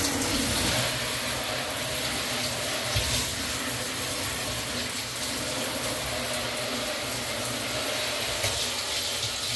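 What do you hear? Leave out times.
Handheld shower spraying water onto a metal detector's search coil and a stainless steel sand scoop in a shower tray, rinsing off beach sand.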